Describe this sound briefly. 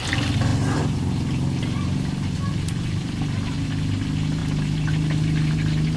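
Food frying in a pan: a steady sizzling hiss with scattered crackles and clicks.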